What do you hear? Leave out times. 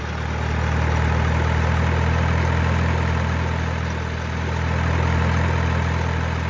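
Heavy engine idling steadily.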